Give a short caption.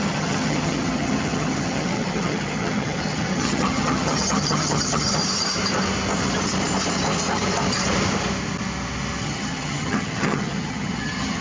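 Diesel engines of hydraulic excavators running under load, a steady loud drone.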